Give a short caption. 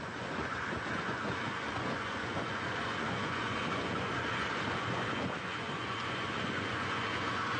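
A Southern Pacific freight train's lash-up of several diesel locomotives approaches and passes under power.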